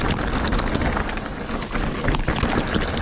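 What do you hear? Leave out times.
Mountain bike riding down a loose gravel and rock trail: the tyres crunch and crackle over the stones while the bike rattles over the bumps, with a constant low rumble under it.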